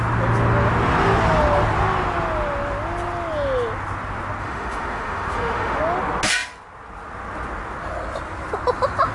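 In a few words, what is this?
air rifle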